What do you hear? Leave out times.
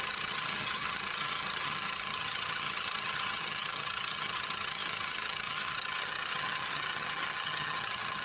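Reciprocating saw with a Diablo carbide-tipped blade cutting through 3/4-inch steel bar.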